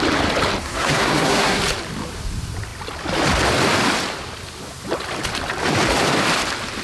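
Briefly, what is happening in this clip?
Wind rumbling on the microphone with water splashing.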